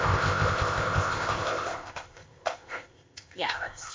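Computerized sewing machine stitching a straight stitch through paper, a fast even needle rhythm over the motor's whine, which stops suddenly about halfway through. A few light clicks follow.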